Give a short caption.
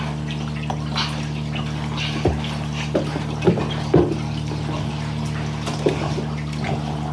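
Scattered soft clicks and light knocks as a small dog plays with a person on carpet.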